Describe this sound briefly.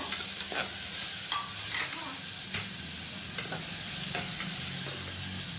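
Chopped potato, carrot and tomato sizzling in hot oil in a pressure cooker pot while being stirred: a steady frying hiss with short scrapes and knocks of the stirring against the pot.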